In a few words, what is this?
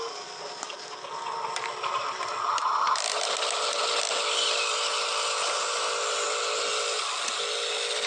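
RC truck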